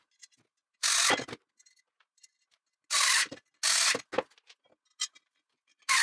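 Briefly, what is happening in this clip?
Aluminium extrusion frame parts and their fasteners being handled and assembled by hand on a wooden table: a series of short, separate metallic scrapes and clicks with silent gaps between them.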